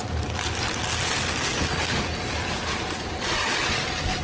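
Rustling of a 100% cotton jersey t-shirt being unfolded and handled, in a few short swishes, the loudest about three and a half seconds in.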